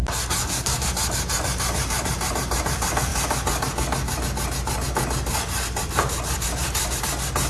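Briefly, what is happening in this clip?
A cloth rag scrubbing over the wooden soundboard and bridge of an antique grand piano in quick back-and-forth strokes, cleaning the shellac finish with denatured alcohol.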